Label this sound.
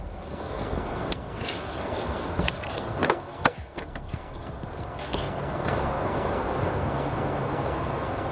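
air rifle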